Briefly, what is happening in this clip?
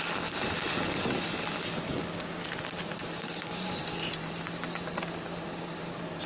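Hot aluminium ingots quenched in a bowl of water, hissing loudly as the water boils off around them, the hiss slowly fading.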